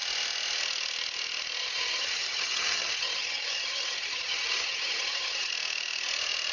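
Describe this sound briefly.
Reciprocating saw with a carbide-tipped metal-cutting blade sawing through a hardened steel file.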